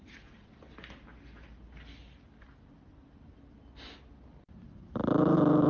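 A few faint clicks and rustles, then about five seconds in a small dog suddenly starts growling loudly and keeps on, a steady growl.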